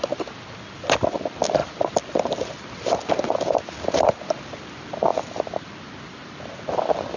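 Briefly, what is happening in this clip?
Irregular knocks and bumps with rustling of grass and ferns, from a plastic kayak being shifted against the bank and plants brushing the camera as she moves.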